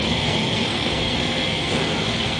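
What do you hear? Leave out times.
PS foam sheet extrusion line running: a loud, steady machine noise with a high, even whine held throughout and a fainter steady hum beneath.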